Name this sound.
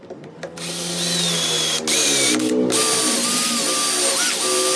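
miter saw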